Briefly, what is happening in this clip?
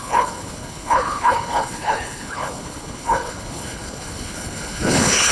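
Short animal calls, a dozen or so at irregular intervals.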